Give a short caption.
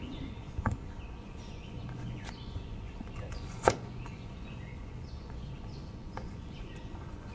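A few sharp, isolated chops of a cleaver cutting the stems off eggplants against a stone slab.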